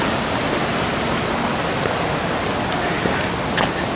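Steady rushing noise of a strong wind, with a couple of faint clicks.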